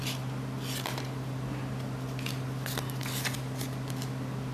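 Cardboard trading cards being handled, with a scattering of short flicks and slides as cards are thumbed off a stack, the clearest about a second in, over a steady low hum.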